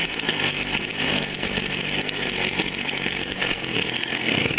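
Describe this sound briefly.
Hitachi 33cc two-stroke brush cutter engine revved up from idle and held at high speed.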